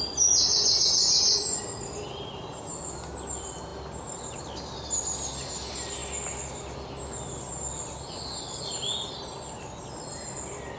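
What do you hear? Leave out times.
Birds chirping and calling again and again over a steady low background hiss.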